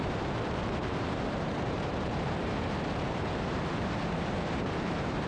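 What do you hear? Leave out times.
Steady rush of wind over the wing-mounted microphone of a Cessna 140A in flight, with the drone of the light plane's engine and propeller underneath, unchanging throughout.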